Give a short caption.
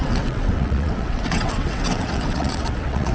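Outdoor street ambience on a busy shopping street, with wind buffeting the microphone as a steady low rumble under a wash of noise.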